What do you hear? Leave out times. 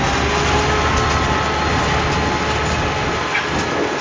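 John Deere 7280R tractor's diesel engine working steadily under load, pulling an eight-furrow Kverneland reversible plough through stubble.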